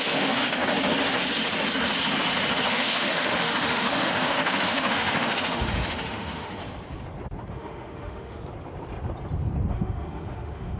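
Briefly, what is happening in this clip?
Two narrow-gauge steam locomotives double-heading a train, their exhaust and steam loud and hissing.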